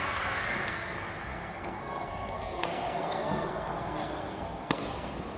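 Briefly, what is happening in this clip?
Badminton doubles rally.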